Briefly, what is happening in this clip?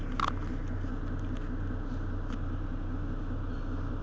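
Mercedes-Benz Citaro city bus's diesel engine running at a steady idle, with no revving.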